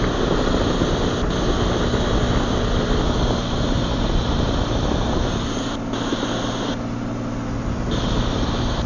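Cirrus SR20's engine and propeller droning steadily in the cabin at about 75% power, with a higher hiss that cuts in and out several times.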